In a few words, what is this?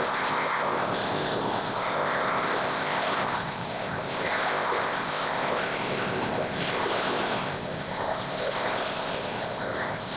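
waves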